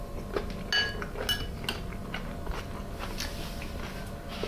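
A metal fork clinks a couple of times against a glass salad bowl with a short ring, then a man chews a mouthful of fresh tomato and cucumber salad.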